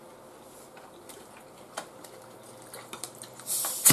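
Scattered light clicks and scrapes of hands and utensils working at a tray of nachos, with a louder rustle and a knock about four seconds in.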